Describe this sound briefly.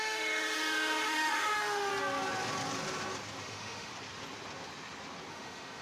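WDM-3A diesel locomotive's horn sounding in long blasts as the train approaches, growing louder.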